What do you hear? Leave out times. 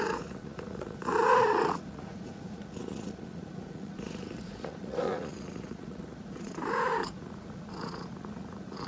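Domestic cat purring steadily, with a few short meows over it.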